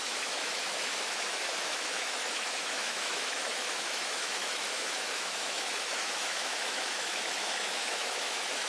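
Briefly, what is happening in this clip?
Mountain stream running over rocks in a small cascade: a steady, even rush of water.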